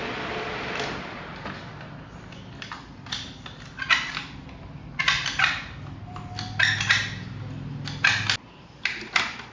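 A short hiss, then a string of sharp metallic clinks and clatters of small metal parts and tools being handled and knocked together.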